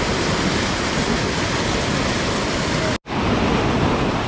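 River rapids rushing nearby, a steady even rush of water. It cuts out for an instant about three seconds in.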